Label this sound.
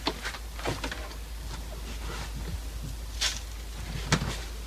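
pigeon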